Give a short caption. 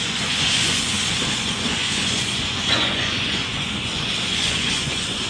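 NSWGR 32 class 4-6-0 steam locomotive 3237 running light at low speed.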